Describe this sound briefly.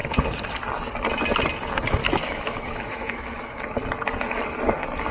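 Fat-tyre folding e-bike ridden over a bumpy dirt track: a steady rumble of tyres and wind with many small rattles and knocks from the bike over the bumps.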